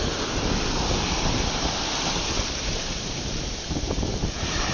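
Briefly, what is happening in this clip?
Wind buffeting the microphone.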